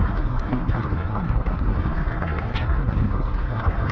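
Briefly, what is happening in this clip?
Steady wind buffeting the microphone of a camera on a moving surfski, over rushing water and the splash of the paddle blade. A few short ticks now and then, from water and rain hitting the deck and lens.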